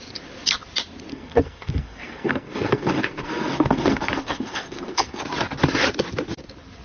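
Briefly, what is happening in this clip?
Hands packing a cardboard gift box: plastic wrapping and paper crinkling, with sharp taps, clicks and tearing.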